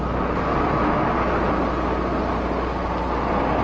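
Steady low rumble and hiss with a constant low hum underneath, and no distinct events.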